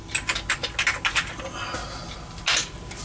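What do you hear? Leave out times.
Typing on an Amiga 1200 keyboard.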